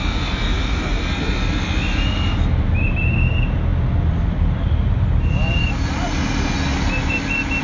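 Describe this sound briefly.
Demolition of sheet-metal kiosks.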